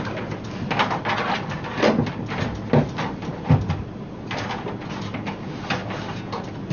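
Cables and a small plastic box being handled while a network cable is plugged in and looped: scattered rustles and light clicks, with a few sharper knocks about one and a half, two and a half and three and a half seconds in.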